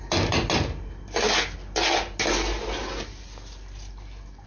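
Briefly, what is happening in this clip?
Kitchenware clattering: a few sharp knocks of pots and utensils.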